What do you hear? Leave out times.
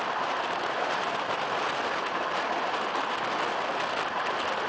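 Steady rushing noise of a moving passenger train heard from an open carriage window, the rolling of the train mixed with wind on the microphone.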